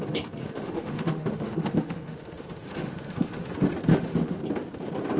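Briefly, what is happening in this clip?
Cassava being ground.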